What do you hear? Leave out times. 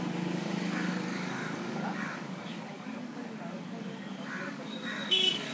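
Street traffic rumbling, with short vehicle horn toots now and then and background voices.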